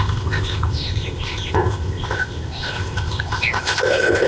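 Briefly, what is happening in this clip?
Steel pots, plates and a ladle clinking and scraping.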